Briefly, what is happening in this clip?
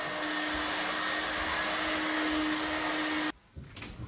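Steady whooshing drone of an electric blower motor running at constant speed.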